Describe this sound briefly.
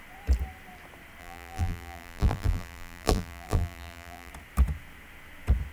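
Computer keyboard being typed on: about a dozen short key clicks with dull low thumps, unevenly spaced.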